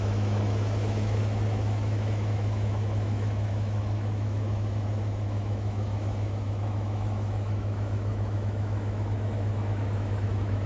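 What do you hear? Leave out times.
Peterson 5900E horizontal wood grinder running at work, a loud, steady low drone with a dense mechanical roar on top.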